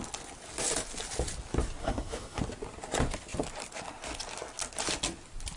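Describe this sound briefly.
Foil trading-card pack wrappers crinkling and tearing as the packs are handled and ripped open, in irregular sharp rustles.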